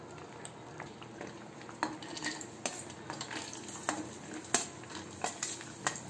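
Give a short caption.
A metal spoon clinks and scrapes against a pan while nuts are stirred in ghee.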